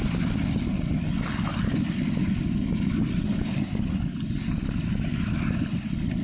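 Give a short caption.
Wind buffeting an outdoor microphone at the waterside: a steady, gusty low rumble with a faint hiss above it.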